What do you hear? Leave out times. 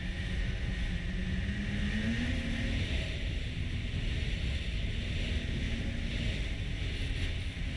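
Ski-Doo Renegade 800 snowmobile's two-stroke twin engine running under throttle along a trail.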